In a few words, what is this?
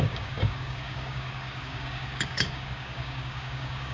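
plumbing fittings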